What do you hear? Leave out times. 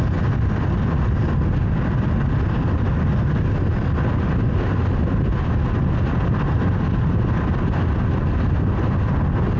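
Car driving on a road: a steady low rumble of engine and tyre noise.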